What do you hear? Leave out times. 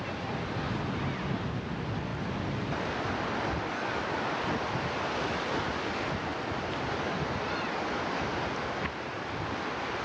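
Ocean surf breaking and washing up the shallows, a steady rushing wash of waves.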